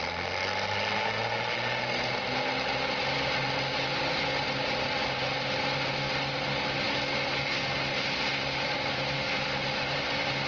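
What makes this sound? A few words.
combine harvester engine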